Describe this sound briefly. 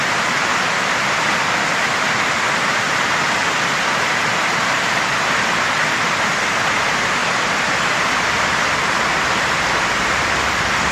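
Steady rush of a small stream's rapid, water pouring over rocks.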